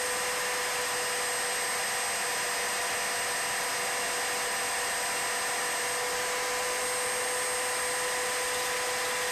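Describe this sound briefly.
Bench belt sander running loud and steady.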